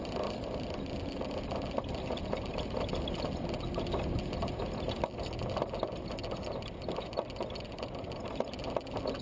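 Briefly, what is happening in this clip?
Four-cylinder engine of a WWII-style military jeep running steadily while the jeep drives slowly, heard close up from the hood.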